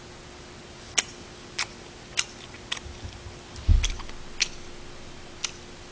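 Eating noises close to the microphone: a scattering of sharp clicks, about seven over several seconds, and one dull low thump about halfway through, over a faint steady hum.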